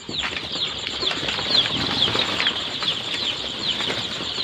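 A brood of five-day-old chicks peeping: many short, high, falling peeps, several a second and overlapping. A plastic brooder cover rustles as it is lifted, beginning about a third of a second in.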